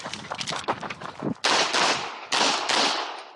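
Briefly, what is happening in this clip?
Semi-automatic pistol fired in rapid strings of shots during a timed practical-shooting stage. Each shot is a sharp crack with a short ring-off, and there are a few brief pauses between strings.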